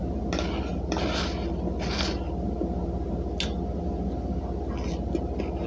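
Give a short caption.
Someone chewing a mouthful of crunchy starch, with short crisp crunches coming irregularly.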